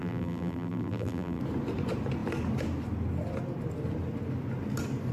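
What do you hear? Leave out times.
Small clicks and knocks of pliers and plastic parts as a replacement switch is fitted into an electric kettle's handle.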